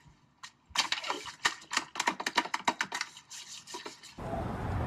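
Ice cubes clattering and crunching in a quick, dense run of sharp clicks as a body moves across them on the floor. Near the end this cuts off and a steady rushing noise takes over.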